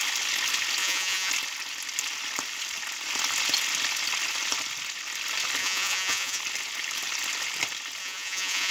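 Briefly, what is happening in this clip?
Chicken wings sizzling as they fry in oil in a nonstick frying pan.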